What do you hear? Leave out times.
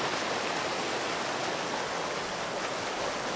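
Fast-flowing mountain stream rushing over rocks: a loud, steady rush of water.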